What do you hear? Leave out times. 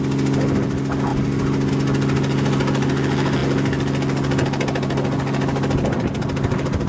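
Small helicopter running on the ground with its rotors turning before takeoff: a steady engine and rotor drone.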